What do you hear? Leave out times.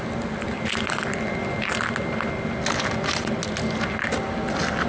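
Footsteps crunching on a snowy, icy platform.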